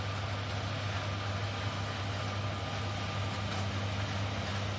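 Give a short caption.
John Deere S780 combine harvester running steadily while harvesting rice, a heavy low engine drone with machinery noise above it. It grows gradually louder as the combine comes closer.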